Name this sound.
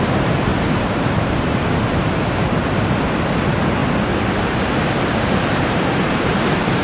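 ocean surf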